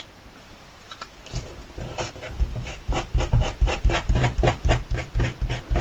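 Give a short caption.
Fingers pressing and rubbing a glued cardstock piece into place.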